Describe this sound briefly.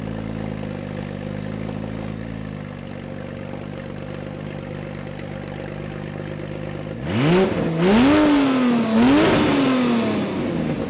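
Porsche 996 911 Turbo S twin-turbo flat-six idling through a Soul Performance near-straight-pipe exhaust. It is blipped in two bursts.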